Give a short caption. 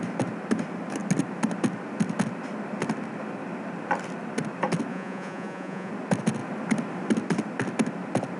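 Computer keyboard keystrokes as a line of text is typed, in bursts of quick clicks with short pauses between, over a steady low hiss.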